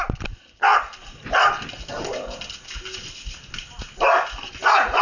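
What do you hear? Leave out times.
A pet dog barking at her owner, about six short sharp barks spaced out unevenly; these are demanding barks for attention and play.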